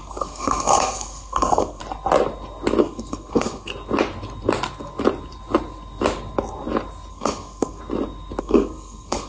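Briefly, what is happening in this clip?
Chewing and biting lumps of dry white chalk.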